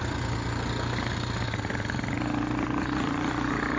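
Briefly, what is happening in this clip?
Quad bike (ATV) engine running over rough dirt tracks, its pitch rising and falling several times as the throttle opens and closes.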